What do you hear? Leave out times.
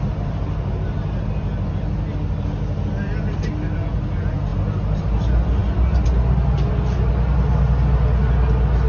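Electric train running through a long rail tunnel, heard from inside the driver's cab.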